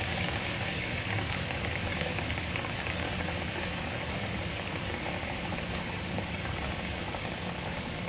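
Hot masala chai sizzling and bubbling as it boils up inside a red-hot clay kulhad: the heat of the pot makes it froth over on its own. A steady hiss that eases slightly toward the end.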